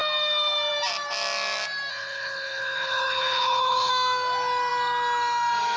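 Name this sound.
siren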